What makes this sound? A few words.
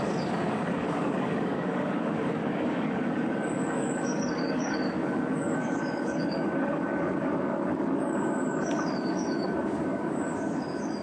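background noise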